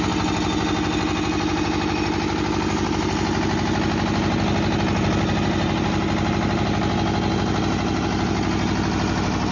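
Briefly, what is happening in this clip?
Two-cylinder diesel engine of a 20 kVA open generator set running steadily at a constant speed, with an even, rapid firing beat.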